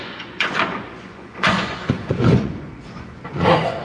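A handful of sharp, irregular metal clanks and knocks: a hand wrench being fitted onto a nut on a car's front-suspension bolt, and metal tools knocking against steel parts.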